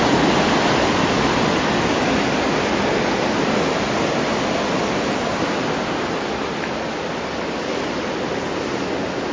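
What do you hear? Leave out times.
Ocean surf washing on the shore.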